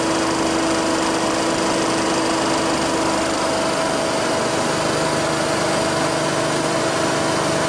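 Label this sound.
air compressor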